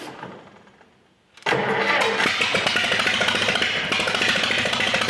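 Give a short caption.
1964 Minneapolis Moline M602 gasoline tractor engine firing on aerosol spray fed into its intake.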